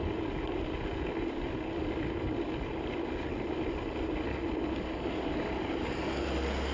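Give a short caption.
Steady riding noise from a bicycle on the road: tyre rumble and air rushing past the microphone.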